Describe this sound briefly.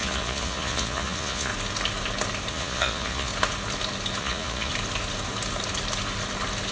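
Marinated goat meat frying in hot oil in a pan: a steady sizzle with scattered crackles and pops.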